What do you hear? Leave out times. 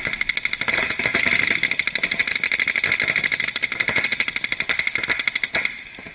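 Paintball markers firing rapid strings of shots.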